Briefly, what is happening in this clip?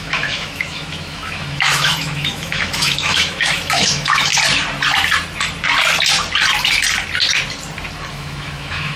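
Water splashing and sloshing in a plastic basin as hands wash a baby monkey, dipping it and scooping water over its fur. The splashes come irregularly, with a couple of brief lulls.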